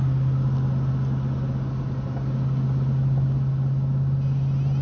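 Truck driving at road speed, heard inside the cab: a steady low engine drone over tyre and road rumble. Faint rising whistle-like tones come in near the end.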